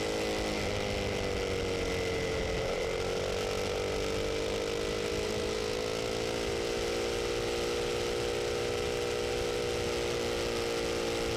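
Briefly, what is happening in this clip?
Sport-bike engine running steadily at speed.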